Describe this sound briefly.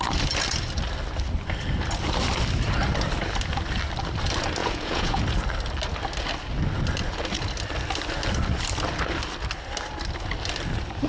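Mountain bike ridden over a dirt singletrack: tyres rolling and rumbling on the ground.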